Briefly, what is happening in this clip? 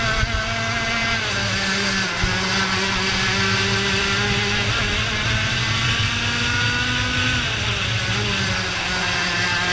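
IAME Leopard 125cc two-stroke kart engine at racing pace, its revs climbing steadily along the straights and dropping sharply several times as the driver lifts for corners, over a steady rush of wind on the helmet camera.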